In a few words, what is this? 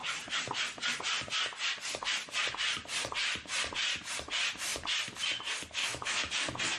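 balloon pump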